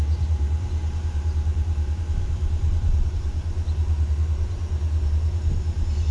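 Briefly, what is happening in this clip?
CSX diesel locomotive hauling a welded-rail train on a curve, its engine a deep, steady rumble that grows louder as it approaches.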